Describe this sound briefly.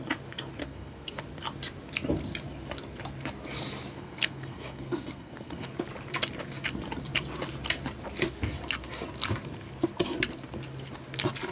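Close-miked chewing with many sharp, crackly crunches, as two people bite into crispy pata, deep-fried pork knuckle with crunchy skin, and rice. A faint steady low hum runs underneath.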